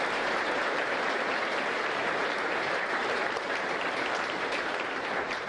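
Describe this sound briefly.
A large audience of schoolboys applauding.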